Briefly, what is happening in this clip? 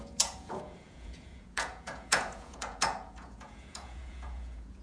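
Metal clicks of a torque wrench tightening the nuts on the steering rack's connecting bolt, set to 35 newton metres.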